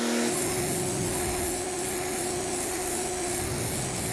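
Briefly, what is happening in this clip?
Fujima pressure washer running, with a steady motor and pump hum and the hiss of its water jet blasting wet concrete.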